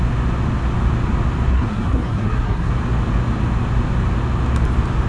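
Room tone: a steady low hum with faint hiss, and one faint click about four and a half seconds in.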